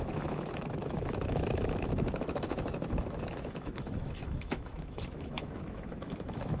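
Steady low rumble beside a parked coach bus, with footsteps and rolling suitcase wheels on paving stones. Sharp footstep clicks come close by from about four seconds in.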